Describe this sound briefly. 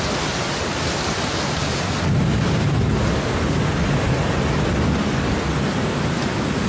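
Steady rain with rolling thunder.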